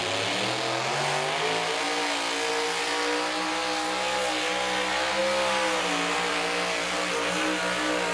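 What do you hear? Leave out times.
Two-wheel drive pulling truck's engine running at low, steady revs.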